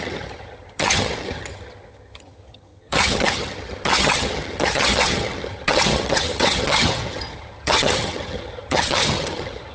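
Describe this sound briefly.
Shotgun fired over and over in a competition stage.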